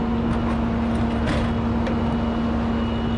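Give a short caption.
Rollback tow truck's engine running steadily while the hydraulic tilt bed carrying a pickup is worked.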